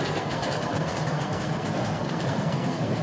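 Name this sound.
miniature train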